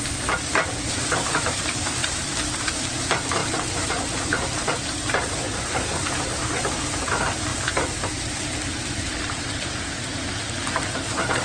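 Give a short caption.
Seafood, including lobster, mussels, squid and scallops, sizzling as it stir-fries in a pan over a high gas flame. Metal tongs click and scrape against the pan again and again as the pieces are turned.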